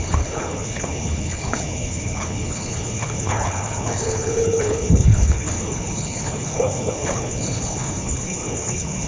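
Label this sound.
cricket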